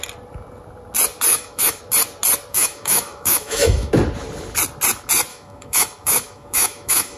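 Aerosol can of etching primer sprayed in about fifteen short hissing bursts, roughly three a second with a brief pause midway, laying a light first coat on a freshly welded steel bracket.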